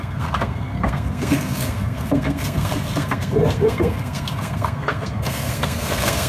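Small knocks and clicks of hands handling a raw quail and kitchenware at a sink, scattered over a steady low background rumble.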